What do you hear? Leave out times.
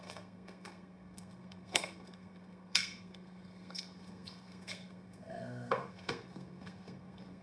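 Wooden cigar box and its lid handled against wooden humidor shelves: scattered sharp wooden clacks and knocks.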